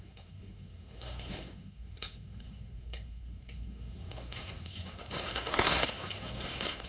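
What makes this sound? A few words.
paper drape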